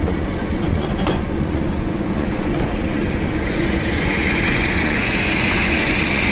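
Train pulling out, heard from an open coach window: the Class 47 diesel locomotive's twelve-cylinder Sulzer engine working steadily ahead, with wheels running on the rails. A higher whine builds from about halfway through.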